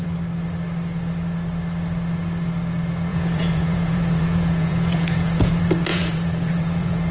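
A person chugging a drink from a plastic bottle: quiet swallowing over a steady low hum, with a couple of short sharp clicks about five and a half seconds in.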